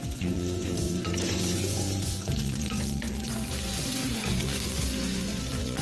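Cubed potatoes sizzling as they fry in hot oil in a wok, stirred and turned with a wooden spatula, giving a few short scraping clicks against the pan.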